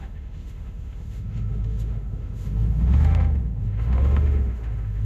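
Chevrolet 1500 pickup's engine running with its muffler knocked off: a loud, low open-exhaust rumble that sounds like a straight pipe. It grows louder about one and a half seconds in and swells and falls a few times.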